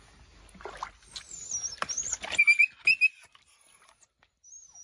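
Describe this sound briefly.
Water splashing in a plastic bathtub as a dog struggles during its bath.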